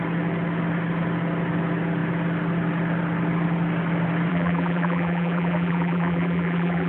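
Steady machine hum: a constant low tone with overtones over an even hiss, unchanging throughout.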